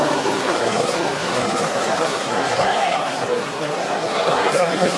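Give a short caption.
Steady chatter of many overlapping voices in a crowded hall.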